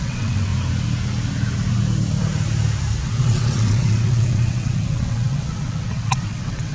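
Steady low rumble of a motor vehicle engine running nearby, with a single sharp click near the end.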